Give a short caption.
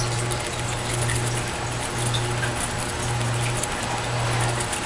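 Pet rat nibbling and chewing a grape held in its paws: many small, quick wet clicks and crunches.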